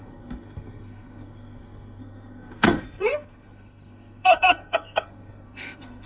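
A puppy giving short high-pitched yips. A sharp click comes about two and a half seconds in, followed by a brief whine that falls in pitch, then a quick run of four yips, all over a faint steady hum.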